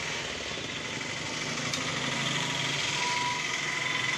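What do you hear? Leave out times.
Steady street traffic noise: motor vehicles running and passing.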